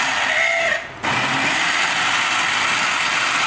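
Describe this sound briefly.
Electric blender running, churning mango and sugar into juice.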